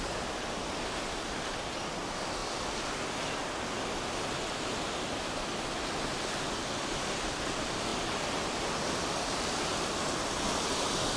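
Steady wash of small surf waves in shallow open water, with wind rumbling on the microphone.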